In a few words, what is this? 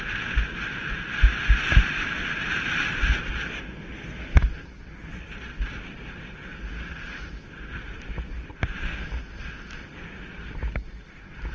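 skis on snow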